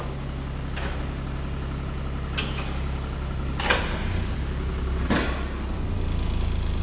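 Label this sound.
engine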